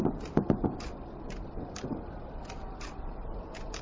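Irregular sharp clicks throughout, with a cluster of dull thuds in the first second, over a steady low rumble.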